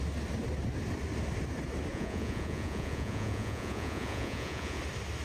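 Ocean surf breaking and washing up a sandy beach, with wind buffeting the microphone as a heavy, fluctuating low rumble.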